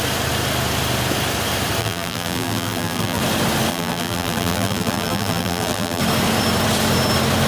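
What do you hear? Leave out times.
Idling vehicle engine at a roadside scene. It starts as a low background hum.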